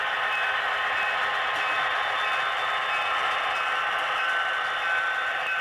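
HO scale model SD35 diesel locomotive pulling a coal train along the layout track: a steady, thin mechanical running sound with a short high tone repeating about twice a second.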